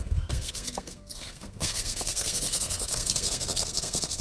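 Sandpaper being rubbed by hand over a white plastic Power Wheels seat in quick, even back-and-forth strokes, starting about two seconds in after a few light handling knocks.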